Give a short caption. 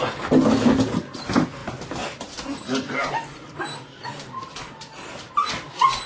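Belgian Malinois puppy whimpering.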